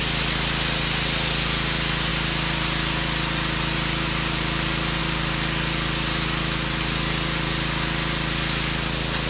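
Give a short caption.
Gas-engine pressure washer running steadily while its wand sprays water against a truck's cab, the engine's hum under the hiss of the spray.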